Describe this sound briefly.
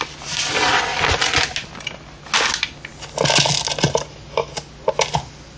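Birdseed poured from a plastic bag through a plastic funnel into a bird feeder's clear seed tube.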